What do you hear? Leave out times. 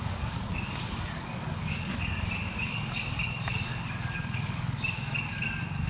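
Outdoor ambience: a steady low rumble.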